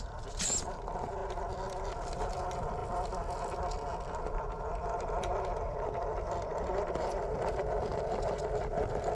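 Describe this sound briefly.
Brushless motor and gear drivetrain of a 1/10-scale Traxxas TRX4 Sport RC rock crawler whining at low speed as it climbs rock, the pitch wavering with throttle and load.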